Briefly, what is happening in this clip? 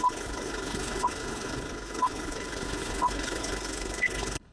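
Countdown beeps.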